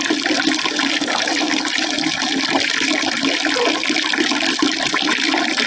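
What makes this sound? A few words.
running water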